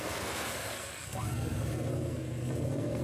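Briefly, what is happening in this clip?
Off-road 4x4 vehicle's engine revving under load.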